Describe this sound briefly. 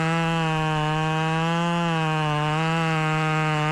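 Chainsaw running at high revs with a steady, slightly wavering note.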